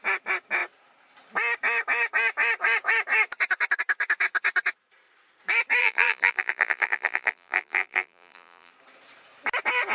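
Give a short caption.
Hand-blown goose call worked in rapid runs of clucks, four strings of quick notes with short pauses between them.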